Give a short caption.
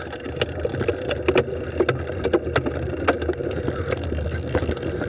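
Mountain bike descending a rough dirt singletrack: steady tyre and trail noise with frequent sharp knocks and rattles from the bike as it goes over rocks and roots.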